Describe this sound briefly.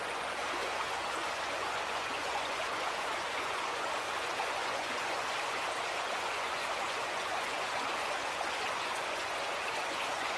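Shallow forest brook running over stones and around fallen logs, a steady babbling and rippling of water.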